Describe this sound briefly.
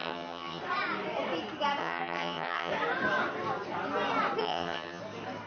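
Many overlapping voices of children and adults chattering in a large hall.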